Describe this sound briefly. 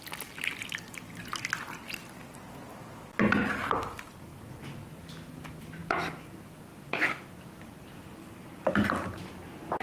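Buttermilk pouring and dripping into flour in a wooden bowl.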